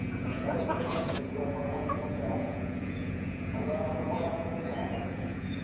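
A steady low mechanical hum, like a distant engine, runs throughout, with a few short faint bird chirps in the first second or so.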